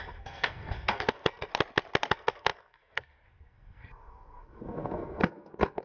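Paintball markers firing: a quick volley of sharp pops at about six or seven a second for a couple of seconds, a single shot after a pause, then three more spaced shots near the end, with a brief rush of noise just before them.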